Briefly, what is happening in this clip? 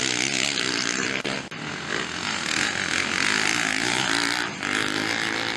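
Motocross bikes racing past on a dirt track, their engines revving up and down repeatedly as riders accelerate and back off.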